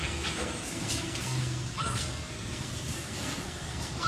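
Phu Quoc Ridgeback dog whimpering: two short high yips, one about two seconds in and a louder one near the end.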